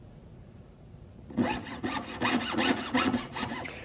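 Jeweller's saw cutting through small medium-wall metal tubing: quick back-and-forth strokes of the fine blade, starting about one and a half seconds in.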